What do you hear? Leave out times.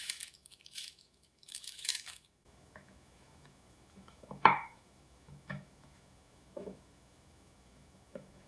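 A cardboard box of chocolate bars being opened, its flaps rustling and tearing in short bursts.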